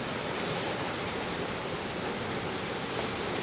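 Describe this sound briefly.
Waterfall in heavy flow plunging into its pool: a steady, even rush of falling water.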